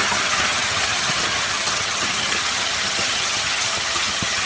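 Chopped tomatoes sizzling in hot oil with browned onions and ginger-garlic paste in a steel kadhai, a steady hiss as they are stirred. A few light clicks of the metal slotted spoon against the pan, two of them near the end.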